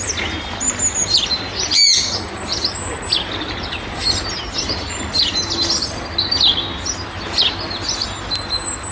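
Small songbirds chirping and singing, many short high chirps and whistles overlapping. The loudest is a quick run of rapid notes about two seconds in.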